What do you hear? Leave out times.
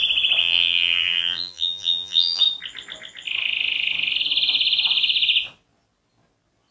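Caged domestic canary singing: a few scattered chirps.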